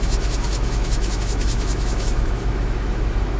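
Hand-twisted sea salt grinder grinding salt over a pot: a rapid run of small dry clicks for about two and a half seconds, then it stops.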